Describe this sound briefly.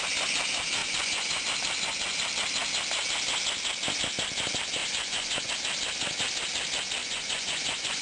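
PM Research No. 3A model horizontal mill engine running on its test run: a fast, even clicking beat over a steady hiss.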